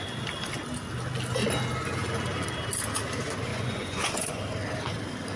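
Hands mixing flour dough in a steel bowl, with bangles clinking sharply against the bowl about five times, over a steady low hum.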